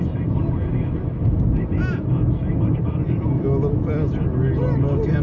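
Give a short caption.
Steady rumble of a car's engine and tyres on the road, heard from inside the cabin while driving at road speed.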